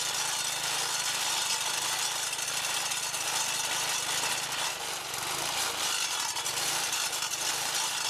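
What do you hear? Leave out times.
Edger converted to a stump grinder, its Briggs & Stratton 4.5 hp vertical-shaft engine running under load as the 10-inch carbide-tipped blade grinds steadily into a hardwood mulberry stump.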